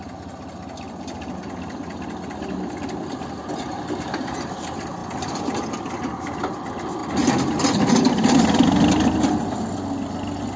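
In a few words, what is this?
tractor engine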